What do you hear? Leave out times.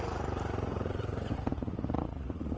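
Off-road motorcycle engine running as the bike is ridden, its pitch rising and falling with the throttle.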